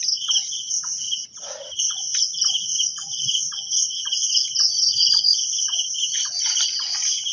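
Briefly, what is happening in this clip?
Night insect chorus: crickets trilling steadily in several high pitches.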